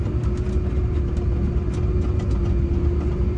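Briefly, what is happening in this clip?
Prinoth Bison snowcat's diesel engine running steadily as the machine drives and grooms, heard from inside the cab.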